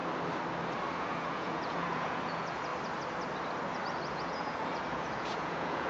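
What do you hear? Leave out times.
Steady outdoor background noise, like distant traffic.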